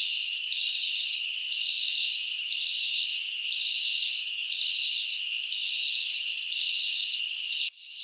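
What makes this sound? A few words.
cricket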